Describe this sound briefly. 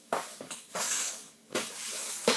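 Stiff-bristled, long-handled broom scrubbing a wet coach floor.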